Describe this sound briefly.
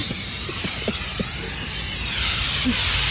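Aerosol can of washable spray paint hissing steadily as it is sprayed onto a car's body panel.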